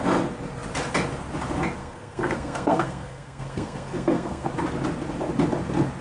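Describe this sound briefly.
Irregular light knocks and clatter of objects being handled and set down.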